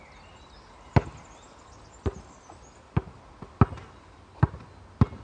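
A basketball bouncing on a hard outdoor court: about seven sharp bounces, each with a short hollow ring, about a second apart at first and coming a little quicker near the end as it is dribbled.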